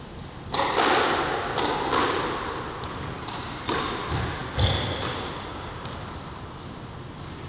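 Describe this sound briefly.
Squash rally: the ball cracking off rackets and smacking against the court walls and floor, each hit echoing in the court, with short high squeaks of court shoes on the wooden floor.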